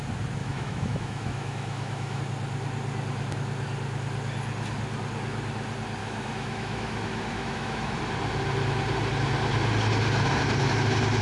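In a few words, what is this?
passenger train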